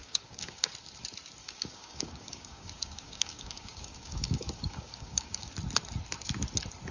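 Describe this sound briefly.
Wood campfire burning down to coals, with faint, irregular crackles and small snaps.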